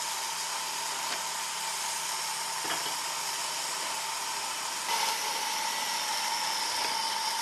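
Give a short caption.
Woodworking power tools heard in a run of short clips.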